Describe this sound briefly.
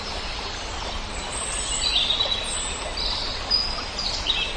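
Birds calling on and off: many short, high-pitched chirps and calls, some gliding in pitch, over a steady low hum.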